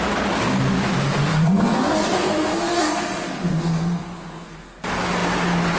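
Porsche 911 GT3's flat-six engine accelerating hard past in a road tunnel, its pitch climbing, then falling and fading as the car pulls away. About five seconds in, the sound cuts abruptly to the engine running loudly again at a steady pitch, and it starts rising once more near the end.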